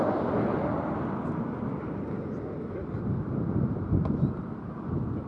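Thunder rumbling, loudest at the start and fading away over several seconds, with a brief knock near the end.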